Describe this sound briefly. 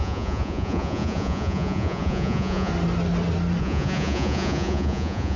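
Road traffic.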